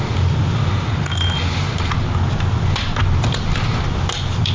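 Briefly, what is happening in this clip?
Phillips screwdriver backing out the screws of a laptop's metal hard-drive caddy: a run of irregular light clicks and ticks from the driver tip in the screw heads and against the caddy and plastic case, over a steady low rumble.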